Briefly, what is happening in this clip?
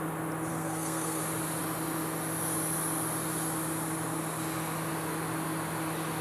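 A machine running steadily with a constant low hum.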